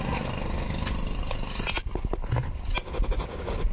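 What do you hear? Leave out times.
Small fishing boat's engine running steadily.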